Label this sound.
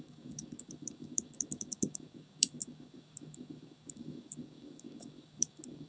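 computer clicks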